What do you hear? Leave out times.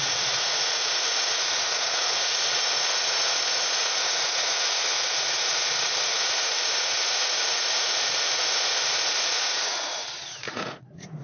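Electric drill running steadily, spinning a sandpaper-wrapped hone inside the small end of a Yamaha Mio scooter's connecting rod to open up the piston-pin bore, which seized when the engine ran out of oil.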